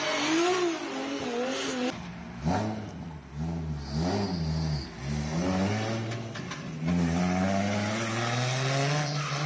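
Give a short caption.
Turbocharged 2JZ inline-six engines on drift cars at full throttle, the revs swinging up and down without pause as the cars slide, with tyre squeal.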